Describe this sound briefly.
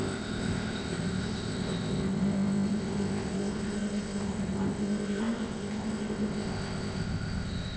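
DJI Flamewheel F450 quadcopter's electric motors and propellers running in flight, heard from the camera on board.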